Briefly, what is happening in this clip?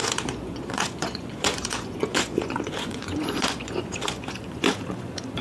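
Close-miked crunching and chewing of tanghulu, the thin hard sugar coating on candied cherry tomatoes cracking between the teeth.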